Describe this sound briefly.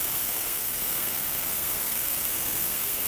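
Tenya CUT50 air plasma cutter cutting through 12 mm steel plate: the plasma arc and its compressed-air jet give a steady, even hiss that holds unchanged throughout.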